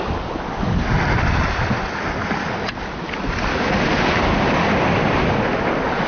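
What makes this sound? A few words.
sea waves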